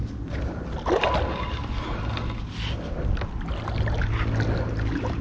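A hooked fish splashing and thrashing at the pond surface while it is reeled in, with a burst of splashing just after a second in. A steady low hum joins about four seconds in.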